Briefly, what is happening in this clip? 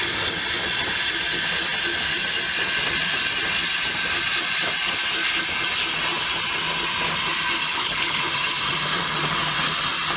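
Avonside 0-4-0ST saddle tank locomotive 1340 'Trojan' hissing steam steadily as it draws a coach past.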